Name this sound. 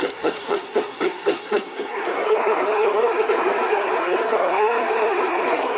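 model locomotive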